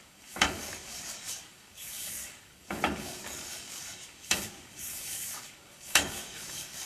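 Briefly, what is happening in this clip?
A spoon stirring and scraping thick semolina halwa around a pan, faint, with several sharp knocks of the spoon against the pan. The halwa is thickening toward the stage where it comes away from the pan's sides.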